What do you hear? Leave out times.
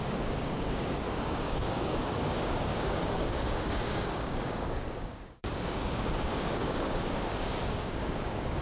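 Ocean surf washing and churning over shoreline rocks: a dense, steady rush of water.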